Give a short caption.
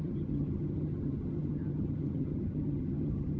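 Boeing 737-800 engines and cabin noise heard from inside the passenger cabin: a steady, unbroken low roar with nothing standing out.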